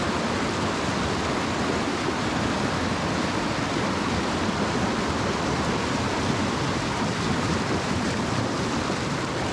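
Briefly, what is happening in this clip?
Fast-flowing creek rushing over rocks in a small rapid: a steady, even rush of whitewater.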